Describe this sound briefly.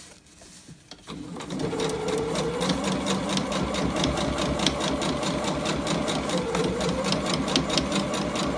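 Pfaff sewing machine top-stitching along the edge of layered fabric, the needle running fast and even.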